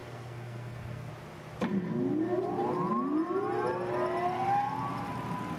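Cincinnati mechanical plate shear's electric drive motor switched on about two seconds in with a sudden click. A rising whine follows as the motor and its belt-driven flywheel spin up, levelling off toward running speed near the end.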